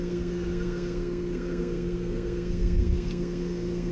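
Steady electrical hum made of two tones, one low and one an octave above. A single sharp click comes right at the start, and a dull low bump about three seconds in.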